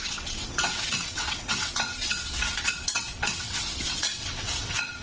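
Dried red chillies frying in a little oil in a steel kadai, stirred with a steel ladle that clinks and scrapes against the pan many times over a light sizzle.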